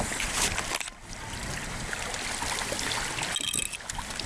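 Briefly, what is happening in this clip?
Wind buffeting the microphone in surges, over scattered clicks and rustles from the straps and plastic hull panels of a folding hard-shell kayak being fastened by hand.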